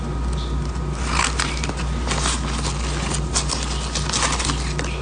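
Small steel scissors snipping through a paper towel edged with painter's tape: a string of faint, irregular short snips.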